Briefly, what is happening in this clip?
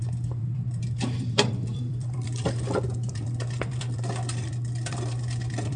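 Wood fire crackling in a wood-burning tent stove: scattered sharp pops and ticks, a few of them loud, over a steady low hum.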